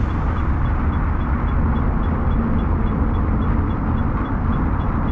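Steady low engine-like rumble, with a faint high tick repeating evenly about three to four times a second.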